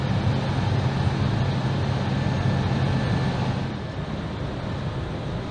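Fuel servicing truck's engine and pump running steadily during a jet-fuel transfer, a dense mechanical noise with a low hum. About four seconds in, the hum drops away and the noise gets a little quieter.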